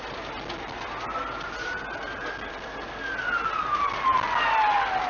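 Emergency vehicle siren wailing: a single slow rise and fall in pitch, loudest during the fall near the end, then starting to rise again.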